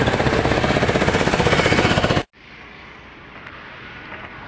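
Loud, rapid, even fluttering rattle of wind and road buffeting on a phone microphone while riding a bicycle along a highway. It cuts off suddenly about two and a half seconds in and gives way to faint outdoor background.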